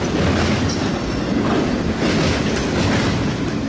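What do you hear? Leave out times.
Freight cars of a long CSX mixed freight rolling past: a steady, loud rumble of wheels on rail, with scattered clicks as wheels cross rail joints.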